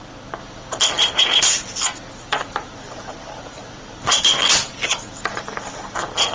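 A Daisy Shatter Blast clay target spun on a wooden tabletop, clattering in short bursts of rapid rattling as it wobbles and falls flat, over and over as it fails to keep spinning.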